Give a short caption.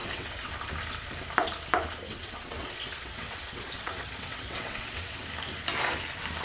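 Cut potato pieces sizzling as they fry in hot oil in a steel kadhai on a high flame. A slotted steel spoon scrapes and clinks against the pan several times as the pieces are stirred.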